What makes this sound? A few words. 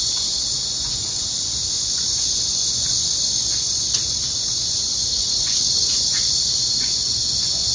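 insects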